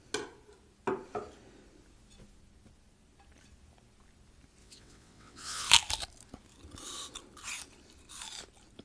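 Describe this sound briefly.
Someone biting into and chewing crisp raw peeled fruit, with repeated crunches.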